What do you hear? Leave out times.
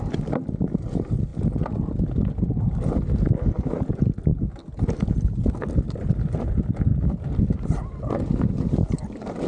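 Mountain bike tyres crunching and sliding over loose shale scree, with loose stones clattering and rattling under the wheels.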